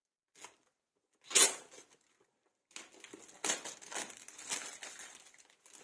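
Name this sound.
plastic wrap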